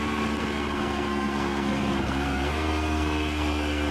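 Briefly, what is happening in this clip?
Kawasaki Versys 650's parallel-twin engine running through an SC Project SC1-R slip-on exhaust.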